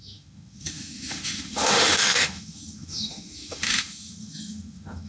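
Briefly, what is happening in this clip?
Small birds chirping now and then, short high falling chirps over a low steady background rumble.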